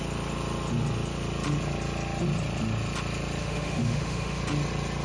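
Power washer running steadily, its motor droning under the even rush of the high-pressure water jet hitting a dirt bike.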